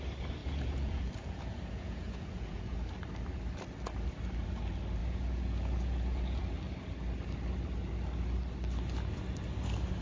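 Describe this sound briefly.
Low, uneven rumble of wind buffeting the microphone, with a few faint clicks.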